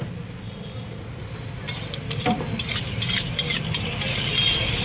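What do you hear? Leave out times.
A steel spatula scrapes and clinks against a large iron kadai as pav bhaji is stirred over a light sizzle.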